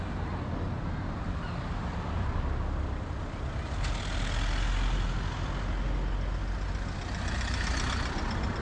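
A heavy road vehicle's engine running with a steady low rumble, with a sudden louder rush about three and a half seconds in.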